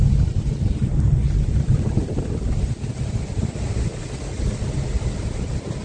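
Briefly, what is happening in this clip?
A vehicle driving on a dirt track, heard from inside the cab as a steady low rumble.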